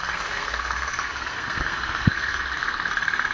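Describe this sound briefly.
Tin pop-pop boat (candle-heated putt-putt boat) running on water, its little steam engine making a steady, rapid putt-putt.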